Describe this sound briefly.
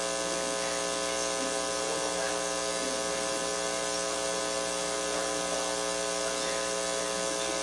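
Steady electrical mains hum, a faint buzz made of many steady tones.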